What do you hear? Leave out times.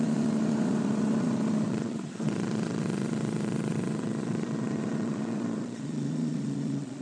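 Honda Shadow V-twin motorcycle engine running under way.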